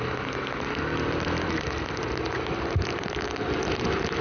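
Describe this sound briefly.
Motorcycle engine running as the bike rides along a wet road in heavy rain.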